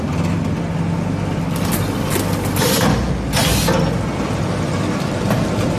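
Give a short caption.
Automatic L-type sealer shrink wrapping machine running with a steady mechanical hum.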